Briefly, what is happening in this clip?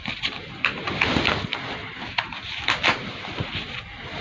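Plastic comic-book bags crinkling and rustling as a stack of bagged comics is handled and shuffled, with irregular sharp crackles.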